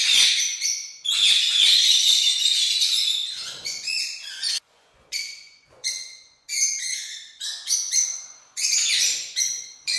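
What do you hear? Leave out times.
A flock of peach-faced lovebirds (Agapornis roseicollis) chirping and calling over one another, shrill and nearly continuous.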